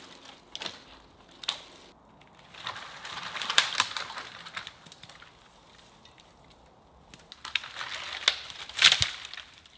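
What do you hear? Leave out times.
A dead tree being pulled down, its wood cracking and snapping in two bursts.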